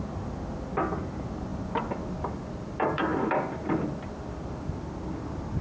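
Steel mounting pin sliding through the steel hinge tubes of a snow-plough mounting bracket, clicking and clanking against the metal several times, in a cluster from about half a second in.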